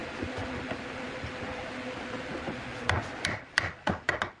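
Wooden mallet knocking a tenon home into the mortise of a solid-wood log frame: a quick run of sharp wooden knocks starting about three seconds in, over a steady hiss.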